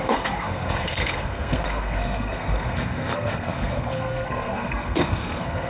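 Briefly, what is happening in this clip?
Stiff cardstock being handled and folded by hand: scattered rustles and light taps.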